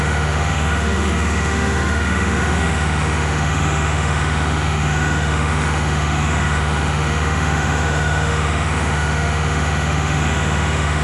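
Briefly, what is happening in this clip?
Ursus tractor's diesel engine running at a steady speed while pulling tillage gear across a field.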